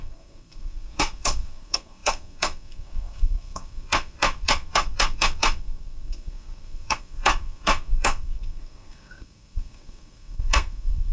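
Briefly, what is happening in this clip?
Side cutters cracking and chipping the ceramic body of a 5-watt power resistor.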